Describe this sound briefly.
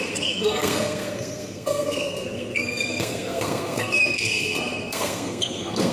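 Badminton rackets striking a shuttlecock during doubles rallies: sharp cracks at irregular intervals, echoing in a large hall, with players' voices calling out between shots.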